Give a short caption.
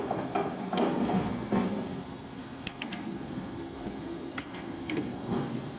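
Metal clanks and clicks as the guide rollers of an Eagle CP60H roll bender are adjusted by hand with a tool.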